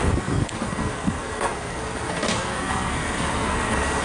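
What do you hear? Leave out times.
Footsteps walking indoors.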